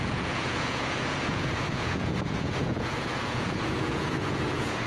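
Scania P310 truck's diesel engine running under way, heard inside the cab as a steady low drone over road and wind noise.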